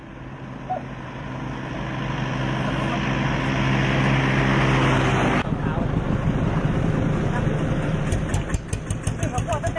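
Road traffic: a vehicle's engine running steadily and growing louder as it approaches, cut off abruptly about five and a half seconds in. After the cut come voices and light crinkling of plastic bags being handled.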